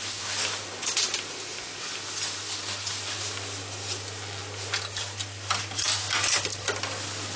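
A steady low hum, with scattered light clicks and knocks and a cluster of sharper clicks about five and a half to six and a half seconds in.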